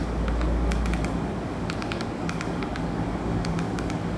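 Small plastic buttons of a TV remote clicking in quick runs of two or three presses as the on-screen keyboard is navigated, over a steady background hum.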